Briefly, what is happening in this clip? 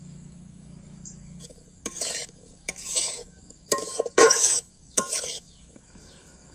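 A metal spatula scrapes and stirs fried diced vegetables around an aluminium kadai.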